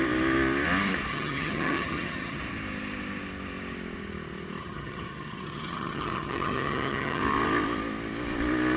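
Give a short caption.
Honda CRF150R's four-stroke single-cylinder engine revving up and backing off over and over as the dirt bike is ridden round a motocross track.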